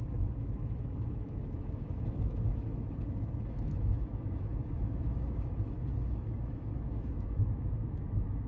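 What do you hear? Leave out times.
Road and engine noise inside a Honda CR-V's cabin while driving.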